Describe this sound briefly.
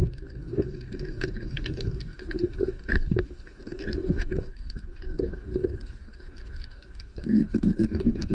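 Underwater sound from a spearfishing dive: muffled water movement and gurgling.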